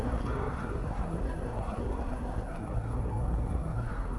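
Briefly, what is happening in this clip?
Yamaha V Star 650's V-twin engine running steadily at low speed as the motorcycle rolls along slowly.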